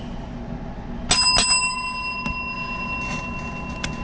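A small bell struck twice in quick succession about a second in, then ringing on with a clear tone that slowly fades: the bell signalling the start of the bout.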